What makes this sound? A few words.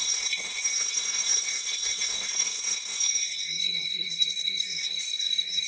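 altar bell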